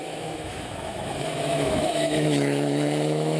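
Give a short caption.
Rally car engine revving hard out of sight, its pitch climbing and falling as the driver accelerates and lifts through the stage's bends.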